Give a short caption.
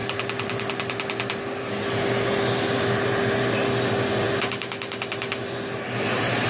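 Erbium (Er:YAG) resurfacing laser firing on facial skin.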